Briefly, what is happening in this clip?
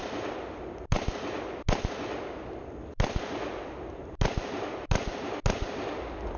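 AR-15-style carbine fired semi-automatically.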